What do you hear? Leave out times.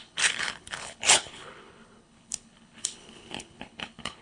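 A metal spoon prying and scraping at the pull-off lid of a plastic pudding tub, with tearing and crinkling of the lid and irregular sharp clicks.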